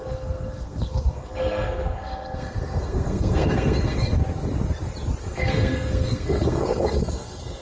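A church bell tolling slowly, with strikes about two seconds apart, each ringing out and fading. A steady low rumble of wind on the microphone runs underneath.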